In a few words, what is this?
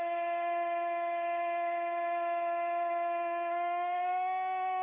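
commentator's voice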